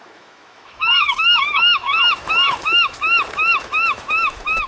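Seagulls calling: a fast run of short, arching squawks, about three a second, starting about a second in.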